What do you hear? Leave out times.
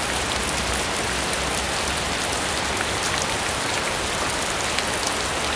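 Steady heavy rain falling on broad leaves: an even hiss with fine ticks of individual drops, unchanging throughout.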